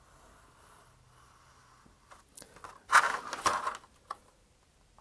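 Hobby knife blade scoring thin vacuum-formed plastic sheet: a few short scratches, then a scraping stroke of about a second in the middle, with one more scratch just after.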